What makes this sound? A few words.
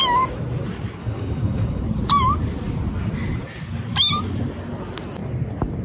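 cat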